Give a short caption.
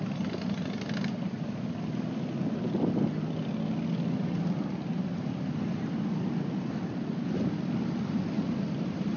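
Steady low rumble of motorcycle engines running in the surrounding rally traffic.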